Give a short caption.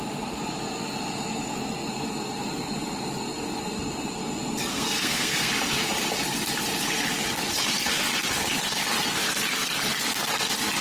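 Chicken thigh pieces frying in oil in a stainless steel pan, sizzling steadily.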